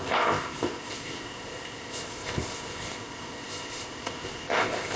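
Thick cardboard game tiles being lifted from a box, turned over and set down: a handful of light knocks, taps and rustles, the loudest near the end.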